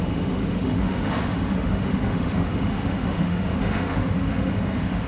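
Fagor FI-80E commercial dishwasher running: a steady low mechanical hum and rumble, with two brief faint hisses about a second and a half and three and a half seconds in.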